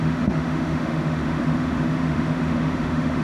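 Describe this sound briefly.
Steady low mechanical hum, like a fan or air conditioner running.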